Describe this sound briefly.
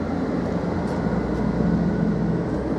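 Diesel passenger train coming out of a tunnel and passing close by.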